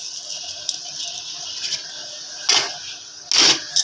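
Kitchen utensils clinking and knocking against a stainless steel bowl: three sharp metallic knocks in the second half, the middle one longer, over a steady faint high hiss.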